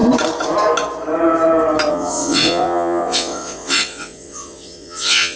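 Metal fork and spoon clinking and scraping against a ceramic plate while eating, about seven sharp clinks, the loudest near the middle and one near the end. Through the first half there is also a drawn-out, wavering, voice-like pitched sound in the background.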